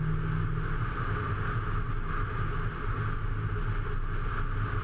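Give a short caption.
Road vehicle driving along a highway.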